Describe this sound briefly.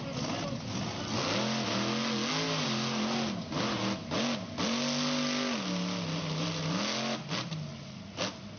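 Monster truck engines revving hard under racing load, their pitch rising and falling again and again as the throttle is worked, over a loud steady rush of engine and track noise.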